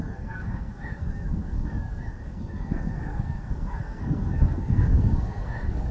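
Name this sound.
goose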